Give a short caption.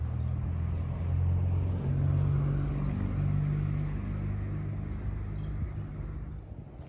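Car engines passing close by on the street.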